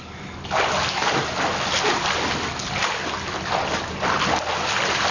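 Swimming-pool water splashing and sloshing as people swim and move about in it, picking up about half a second in and continuing busily.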